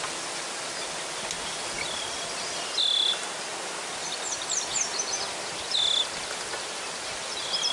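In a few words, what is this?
birds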